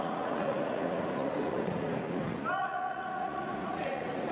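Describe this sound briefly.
Basketballs bouncing on a gym floor, with several children's voices shouting and calling out, in a large echoing hall.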